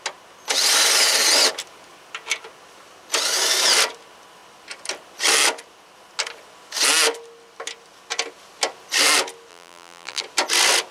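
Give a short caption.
Cordless drill driving in the mounting bolts of a new mower-deck blade spindle. It runs in about nine short bursts.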